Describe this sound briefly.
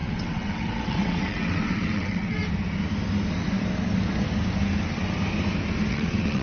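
Auto-rickshaw's small engine running steadily while riding in its open cabin, with road and traffic noise all around.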